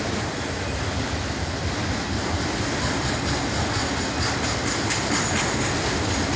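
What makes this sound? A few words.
freight train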